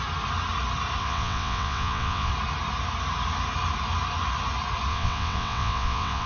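Handheld hair dryer blowing steadily, drying brushed-on latex mold builder to a tacky finish, with a low steady hum from a furnace underneath.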